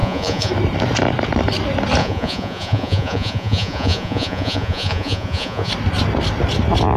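A small knife blade scraping and cutting packed snow in short strokes while a snow head is carved. A faint high tick repeats about three to four times a second throughout, and a louder half-second burst comes near the end.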